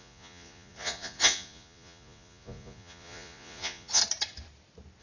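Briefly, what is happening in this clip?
Light metallic clicks and clinks in short irregular clusters as a small wrench is fitted and turned on the starter's mounting nuts, snugging them onto the 1/4-20 studs.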